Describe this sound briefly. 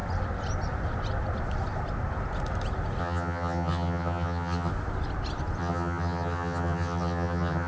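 Steady rumble of highway traffic, with a few faint bird chirps over it.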